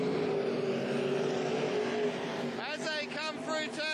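Winged sprint car's V8 engine running hard on the dirt track, holding a steady pitch that sags slightly a little past two seconds in. A man's commentary starts about three seconds in.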